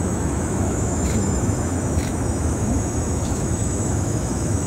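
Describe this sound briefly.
Steady, high-pitched chorus of night insects, with a few faint short clicks.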